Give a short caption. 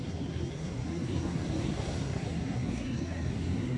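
Busy street traffic: cars, motorcycles and auto-rickshaws running past, a steady engine rumble with a few short high tones.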